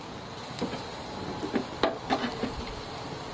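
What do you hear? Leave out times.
Onions and butter sizzling in a cast iron skillet, a steady hiss. About seven scattered clinks and scrapes come from metal tongs and a spoon as the onions are lifted into a disposable aluminium foil pan.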